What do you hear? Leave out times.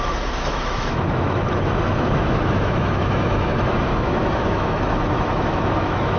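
Steady engine and road noise inside a truck's cab running at about 50 mph on a wet highway.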